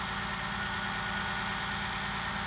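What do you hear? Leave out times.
Harsco ballast tamper's diesel engine running steadily with a low drone.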